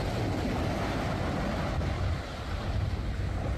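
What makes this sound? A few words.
ocean waves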